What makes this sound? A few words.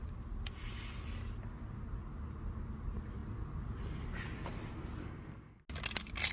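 floor mat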